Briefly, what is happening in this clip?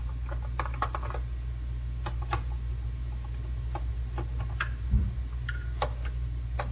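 Hand screwdriver turning out screws from the plastic bottom of a Sony XDR-F1 HD radio: irregular small clicks and ticks of the tool.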